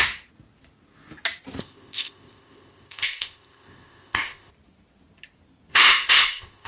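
Plastic casing of a laptop battery pack popping open along its glued or heat-welded seam as it is pried apart, giving a series of small sharp clicks. The loudest snaps come right at the start and twice about six seconds in, with fainter ones between.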